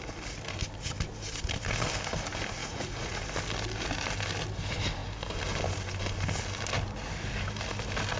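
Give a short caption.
Chalky iron oxide pigment chunks being crushed and crumbled by hand: a dense run of small crunches and crackles.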